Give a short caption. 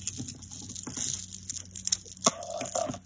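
Beads of a cha-cha style necklace and tangled metal chains clinking and rustling as hands pull them apart, in short irregular clicks.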